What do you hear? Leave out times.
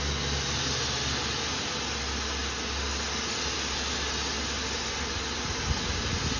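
Cordless drill with a paddle mixer stirring paint in a bucket, its whine stepping up and down in pitch as the speed changes.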